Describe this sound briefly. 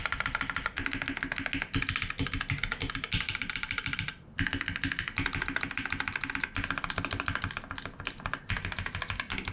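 Typing on a KFE CE mechanical keyboard with Gateron KS3 black switches, a polycarbonate plate, GMK keycaps and the case foam removed.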